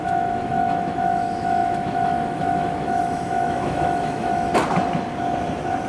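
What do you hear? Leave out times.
A 383-series Wide View Shinano electric express train runs along the platform with rail clatter and wheel noise.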